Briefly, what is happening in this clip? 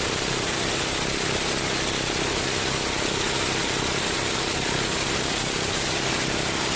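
Twin Honda 16 hp boat engines running steadily at speed, mixed with the rush of water and spray along the hull of a fiberglass outrigger boat.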